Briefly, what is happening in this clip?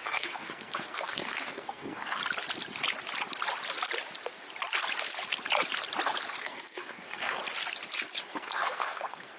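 Kayak paddle strokes through river water, irregular splashes and drips over a steady wash of water.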